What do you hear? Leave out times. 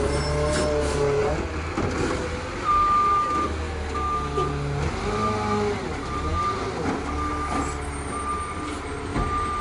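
Garbage truck at work.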